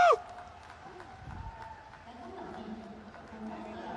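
A loud, high-pitched shout held on one note cuts off abruptly about a third of a second in. Near silence with only faint hall sound follows.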